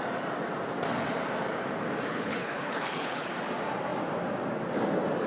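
Ice hockey play: a steady rush of skates on the ice and rink noise, with two sharp cracks of stick and puck about a second and three seconds in.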